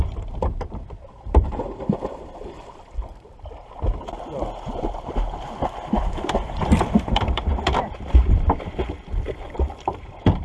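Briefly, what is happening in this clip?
Water splashing and sloshing around a bass boat.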